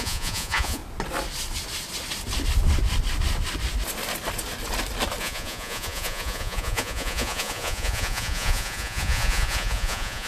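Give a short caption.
Detailing brushes scrubbing degreaser foam over an engine bay's plastic covers and hoses: a steady scratchy rubbing.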